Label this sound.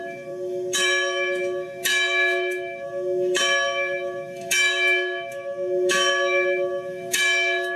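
church bell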